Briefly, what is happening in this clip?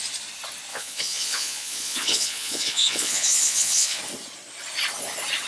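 Steam hissing from a Chief Steamer steam cleaner's nozzle as its brush tip is scrubbed over a car battery and the plastic air-filter box.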